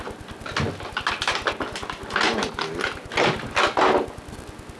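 A series of short, irregular knocks and rustles, about six over a few seconds, like objects being handled and set down.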